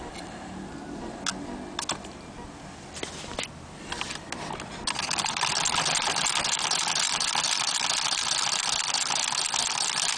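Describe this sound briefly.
1890s Victorian sewing machine running and stitching through cloth.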